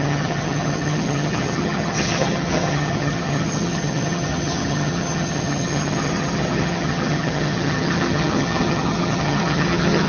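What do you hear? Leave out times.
Diesel engine of a 2016 Spartan Gladiator fire engine running steadily, with a few short air-brake hisses.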